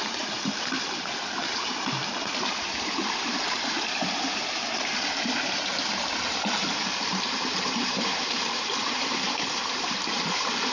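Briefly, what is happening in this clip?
A shallow creek running over rocks and shale in a small riffle: a steady sound of flowing water with a few brief clicks scattered through it.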